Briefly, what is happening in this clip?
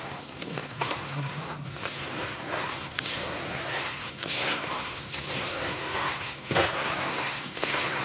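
Hands squeezing and crumbling wet, gritty red dirt in shallow muddy water, a continuous irregular crunching and squishing.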